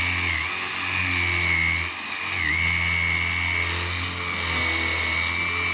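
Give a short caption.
Power drill boring a hole into a tree.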